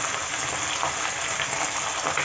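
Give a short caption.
Cornflour-marinated boneless chicken pieces frying in hot oil in a kadai: a steady sizzling hiss with scattered crackling pops.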